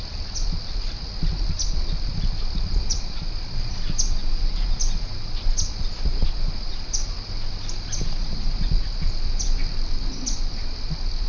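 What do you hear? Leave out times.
Outdoor ambience of insects.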